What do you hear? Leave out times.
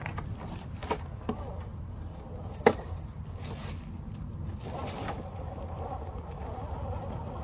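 Small electric RC rock crawler (Axial SCX10 II with a brushed 35-turn motor) crawling slowly over rocks: a low motor and gear whir with frequent clicks and knocks of tyres and chassis on stone.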